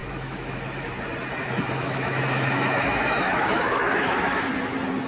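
A car passing close by on a highway, its tyre and engine noise swelling to a peak about four seconds in and then fading.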